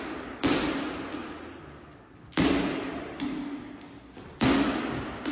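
Volleyball being struck with the hands and forearms in alternating sets and digs: four loud slaps at uneven intervals and a couple of softer knocks, each ringing out in a long hall echo.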